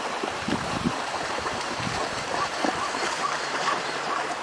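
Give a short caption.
Scattered short calls from a herd of animals over a steady background hiss.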